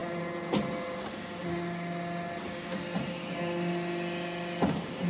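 A hydraulic metal-chip briquetting press is running. Its hydraulic power unit gives a steady hum that swells louder in three stretches of about a second each as the press cycles. Three sharp clanks come from the machine's moving parts.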